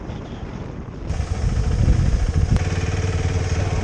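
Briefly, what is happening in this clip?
Motorcycle engine running while riding, heard from the bike itself, first under a low drone of wind and road noise.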